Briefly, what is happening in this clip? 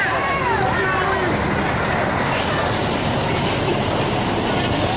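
A crowd of people shouting and talking over one another.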